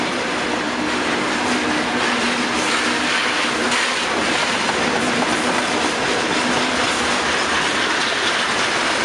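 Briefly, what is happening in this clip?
Freight train of railway tank cars rolling past close by: a steady loud rumble with the wheels clattering over the rail joints and faint wheel squeal at times.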